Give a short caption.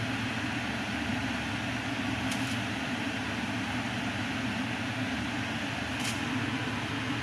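Doughnuts deep-frying in a pan of hot oil: a steady sizzle over a low hum.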